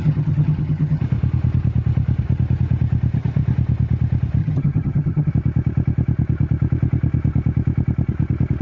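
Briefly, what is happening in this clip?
Kawasaki Versys 650's parallel-twin engine through a Mivv Black silencer.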